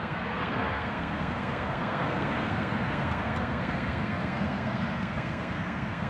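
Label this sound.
jet airliner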